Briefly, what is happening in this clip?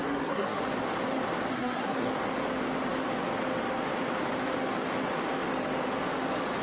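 Steady, loud mechanical rumble and rushing noise with a constant hum. It holds unchanged throughout, with no distinct events.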